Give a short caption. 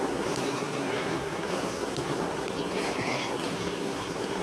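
A steady hum of Caucasian honey bees in flight, with a few light clicks.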